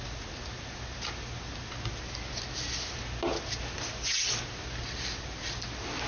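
Paper craft materials handled on a cutting mat: a few light ticks, one sharp click about three and a half seconds in, then a short papery rustle a moment later.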